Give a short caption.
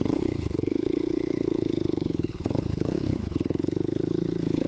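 Kawasaki KLX250 dirt bike's single-cylinder engine running steadily at low trail speed, heard on board the bike.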